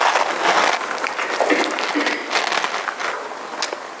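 Bible pages rustling as they are handled and turned, with a sharp click near the end.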